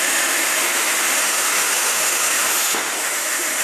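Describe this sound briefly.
CNC plasma cutter cutting steel plate: a steady, loud hiss of the arc and air jet.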